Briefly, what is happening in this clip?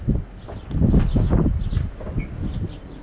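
Wind buffeting the microphone in uneven gusts, a low rumble that swells and drops.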